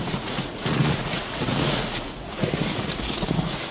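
Wind blowing over an open snowy ridge, buffeting the microphone with a steady rushing noise and a low rumble.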